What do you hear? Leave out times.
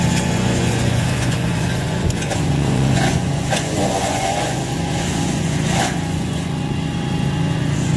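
Engine of a homemade walk-behind brush mower running steadily at working speed while cutting brush, with a few sharp knocks scattered through.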